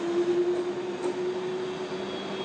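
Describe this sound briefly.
SNCF Z 9500 electric multiple unit pulling away from the platform: wheels clicking over rail joints and points, with a whine that rises slowly in pitch as the train accelerates, growing fainter as it draws away.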